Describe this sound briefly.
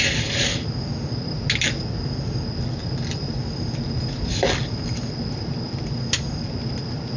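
Packaging crinkling and rustling in short bursts, with a few sharp clicks and taps, as a cup noodle is unwrapped and opened.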